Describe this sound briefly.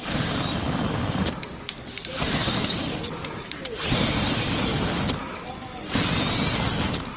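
Wood fire in a metal fire stand being blown through a fire-blowing pipe.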